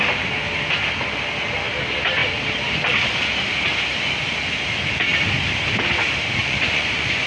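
Passenger train rolling slowly into a station, heard from the open doorway of a carriage: a steady rumble of wheels on rail, with sharp clacks, mostly in pairs, as the bogies cross rail joints and points every couple of seconds.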